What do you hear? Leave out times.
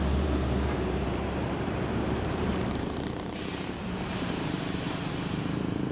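Mercedes-Benz OH 1626 coach, its diesel engine running as it pulls past close by and drives away amid road traffic.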